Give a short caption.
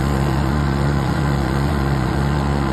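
A 3,000 PSI pressure washer's engine running steadily at constant speed, with the hiss of the wand's high-pressure water jet striking concrete.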